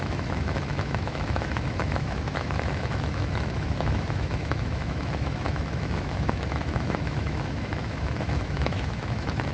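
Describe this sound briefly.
Steady rain falling on an umbrella: a dense mass of drops hitting at once, with a few louder single drops standing out now and then.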